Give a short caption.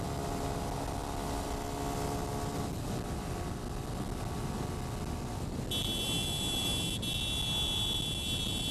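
Motorcycle running at road speed, its engine under heavy wind rush on the microphone.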